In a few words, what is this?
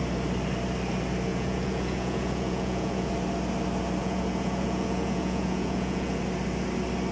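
machinery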